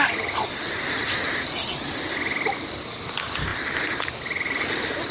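Evening chorus of insects and frogs in a summer field: a steady high-pitched insect drone, with short trills repeated a few times over it.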